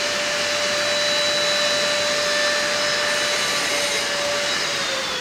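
Steady mechanical whirring hiss with a high whine, starting abruptly and holding, its pitch sliding down as it fades near the end.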